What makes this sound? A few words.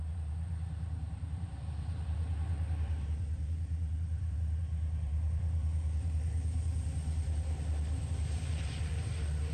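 diesel locomotive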